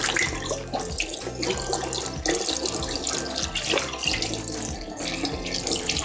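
Kitchen tap running into a sink while hands are washed under the stream: a steady rush of water with irregular splashes.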